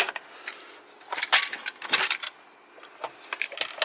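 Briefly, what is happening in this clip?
Irregular clinks and rattles of a car seatbelt's metal hardware and webbing being handled as the old driver's seatbelt retractor is lifted out of the door pillar.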